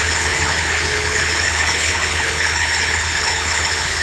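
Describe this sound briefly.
Corded electric drill boring 5–6 mm holes into a wall for screw anchors.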